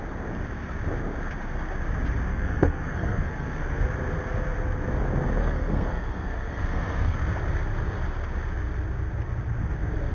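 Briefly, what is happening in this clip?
Cabo 40 sportfishing boat running: a steady low engine rumble under the rush of churning white water at the stern, with wind buffeting the microphone.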